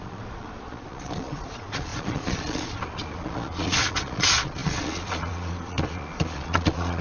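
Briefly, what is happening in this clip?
Hands pressing and smoothing a freshly glued sheet of paper onto card: soft paper rubbing and rustling.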